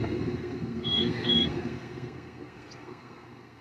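Two short, identical high beeps about half a second apart from the xTool M1 laser engraver's buzzer, marking the end of a framing pass, over a faint low hum that fades away.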